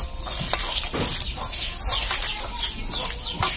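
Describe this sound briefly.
A bare hand squeezing and mixing sliced raw onions and chilies with oil, a wet, crackly squishing in short repeated strokes.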